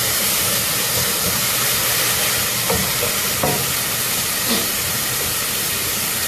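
Garlic and onion sizzling steadily in hot oil in an aluminium pot, sautéed light for rice, while a wooden spoon stirs them, with a few light knocks of the spoon against the pot.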